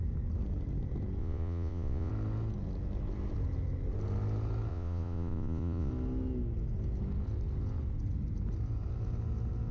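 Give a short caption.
Single-cylinder four-stroke motorcycle engine ridden hard on a dirt trail. Its pitch climbs through each gear and drops at the shifts several times, over a steady wind rush on the bike-mounted microphone.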